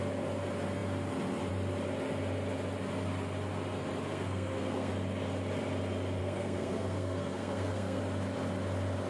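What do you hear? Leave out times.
Chiller machinery running with a loud, steady drone and low hum.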